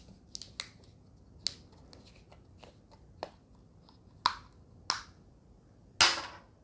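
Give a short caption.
A series of sharp clicks and crackles from a plastic water bottle being handled.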